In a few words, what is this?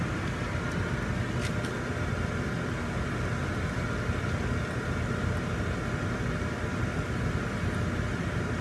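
blower fan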